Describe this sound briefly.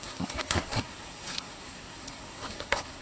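Scattered small clicks and taps of a soldering iron, wire and LED strip being handled on a desktop cutting mat during bench soldering, over a faint steady room hum. A few isolated ticks come early.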